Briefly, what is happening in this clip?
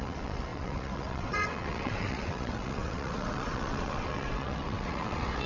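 Steady road and engine noise of a car being ridden in.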